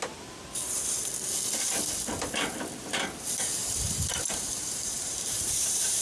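Pork tenderloin sizzling over hot charcoal as it is moved onto the direct heat for browning, the sizzle starting under a second in. Metal tongs click and clank against the grill grate several times in the middle.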